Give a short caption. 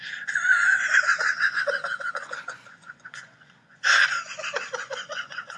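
A man laughing in about five bouts, with gasping breaths between them.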